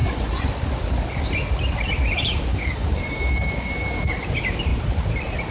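Birds chirping in short scattered calls, one note held for about a second near the middle, over a steady low rumble.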